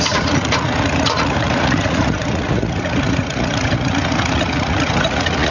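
Oliver Row Crop 77 tractor's six-cylinder engine idling steadily while it is hooked to the pulling sled.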